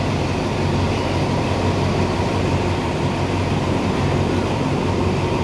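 Diesel locomotive engine idling with a steady low hum.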